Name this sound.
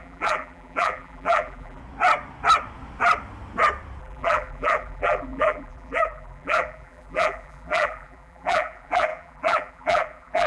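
dog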